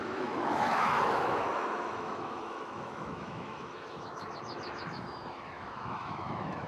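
A passing vehicle: a rushing whoosh that swells to its loudest about half a second in and fades away, followed by a fainter, steady rush of road or air noise.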